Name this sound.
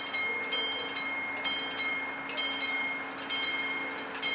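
crossing bell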